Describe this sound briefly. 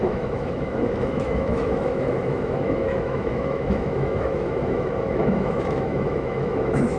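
Inside the cabin of a JR East Takasaki Line electric train running at speed: a steady rumble of wheels on rail with a steady hum and irregular low clacks from the track.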